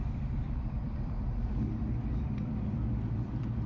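A motor vehicle's engine idling with a steady low rumble.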